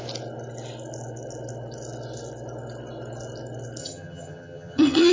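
Steady low kitchen background hum and hiss for about five seconds, then a brief loud voiced sound with a rising-then-falling pitch near the end.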